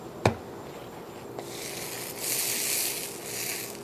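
A single sharp click about half a second in, then a soft hiss of food sizzling on a hot grill that swells for about a second in the middle and dies away.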